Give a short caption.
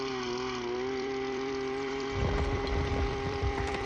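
A few clicks and a quick whoosh.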